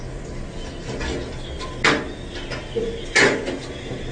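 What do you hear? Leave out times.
A ceiling light's dome cover being fitted back onto its base: a series of sharp clicks and knocks with stretches of scraping as the rim is pushed and turned into place.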